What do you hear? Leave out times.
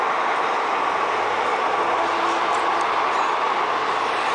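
Indian express train's coaches running across an arched railway bridge.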